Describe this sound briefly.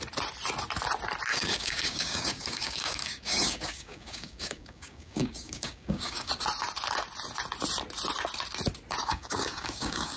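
Origami paper crinkling and rustling as it is folded and creased by hand: an irregular run of short crackles and swishes.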